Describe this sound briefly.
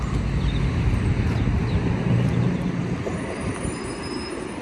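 A road vehicle passing, with engine rumble and tyre noise over the general hum of traffic.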